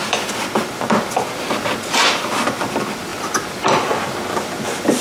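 Light clicks and knocks of wood being handled at a bench vise: a rifle buttstock and a wooden block set and shifted between padded vise jaws. The sharpest knock comes near the end.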